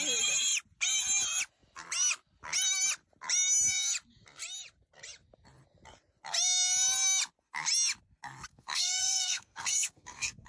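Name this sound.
pig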